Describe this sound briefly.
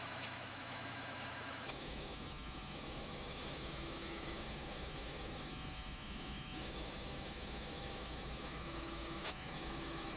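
CNC vertical machining centre's end mill cutting a metal tool-holder blank: the spindle and cut give a steady high-pitched whine over a low machine rumble.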